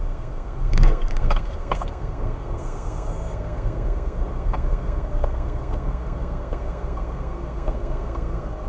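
Car driving: a steady low rumble of engine and road, with a few sharp knocks and rattles between a half and one and a half seconds in.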